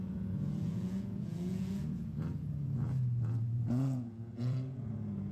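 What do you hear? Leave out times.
Several front-wheel-drive ice race car engines running hard at once, their pitch rising and falling over and over as they rev.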